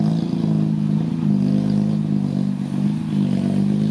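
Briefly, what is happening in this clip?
Six-wheel dump truck's engine running steadily.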